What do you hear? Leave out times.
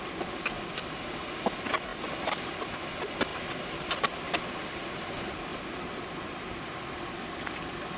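Steady kitchen hum with scattered clicks and knocks of utensils on cookware.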